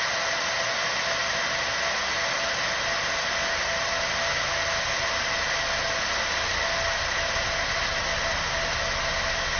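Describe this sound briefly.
Car subwoofers playing a loud, constant low bass test tone, driven by two strapped amplifiers while their current and voltage are clamped to measure power and box rise.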